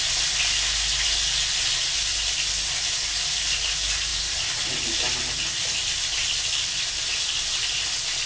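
Steady hiss with a low rumble underneath that fades out about four and a half seconds in.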